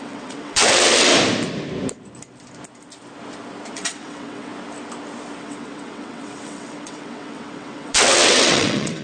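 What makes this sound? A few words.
rifle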